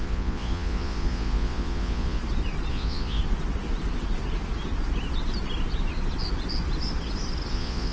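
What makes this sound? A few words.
white noise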